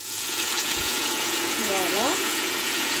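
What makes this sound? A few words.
sizzling pan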